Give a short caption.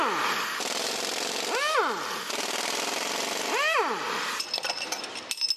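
Air impact wrench breaking loose the cylinder head bolts of a six-cylinder BMW 30d diesel engine in three short bursts, its whine rising and falling each time over a steady hiss of air.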